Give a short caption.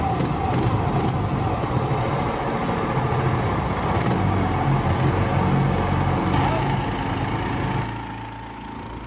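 7-horsepower air-cooled small engine on a Mud Skipper surface-drive mud motor, running steadily under way and pushing a jon boat.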